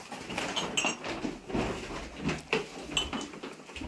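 Small glass tea glasses clinking against each other and a metal tray as they are handled, a scattering of light clinks and knocks.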